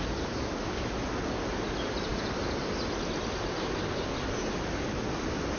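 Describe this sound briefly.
Fast-flowing river water rushing over rocks near a waterfall: a steady, even rush that does not change.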